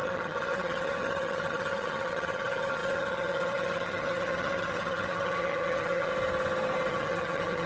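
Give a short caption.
Fiber opening machine for pillow filling running steadily: a continuous motor hum with a steady mid-pitched whine that holds unchanged throughout.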